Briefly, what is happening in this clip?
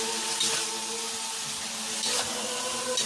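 Spatula stirring and scraping shredded sagisi palm heart in a steel wok, with a steady sizzle of frying.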